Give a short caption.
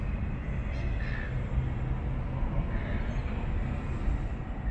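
Outdoor urban ambience: a steady low rumble with a few faint, short bird chirps scattered through.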